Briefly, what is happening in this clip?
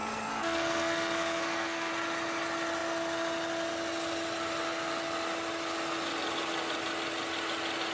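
Combination woodworking machine running steadily, its planer cutterhead spinning while a plank is fed across the planer table.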